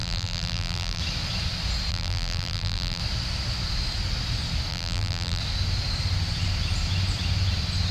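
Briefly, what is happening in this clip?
Steady open-country outdoor ambience: a constant low rumble under a steady high-pitched drone, with scattered faint bird chirps.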